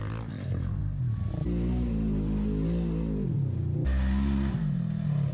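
ATV and side-by-side UTV engines revving, the pitch rising and falling several times, with sudden switches from one machine to another.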